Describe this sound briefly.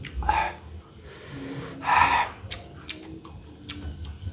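Close-miked chewing of soft boiled instant noodles, with wet mouth clicks and lip smacks all through.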